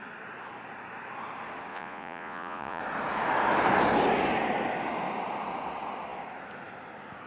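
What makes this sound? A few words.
car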